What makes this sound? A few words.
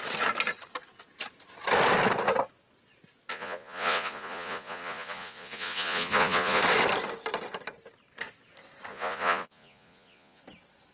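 bamboo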